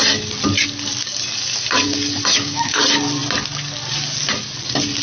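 A metal spatula scraping and clanking against a steel wok in repeated strokes, about one or two a second, stirring chili, garlic and onion that sizzle in hot oil.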